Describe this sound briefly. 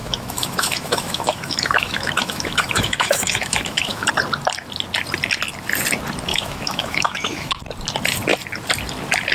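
A German Shepherd–Australian Kelpie mix dog licking and chewing a piece of raw turkey: wet mouth sounds with many irregular short bites and clicks.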